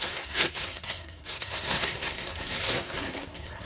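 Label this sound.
plastic bag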